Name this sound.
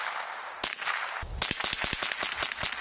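rifle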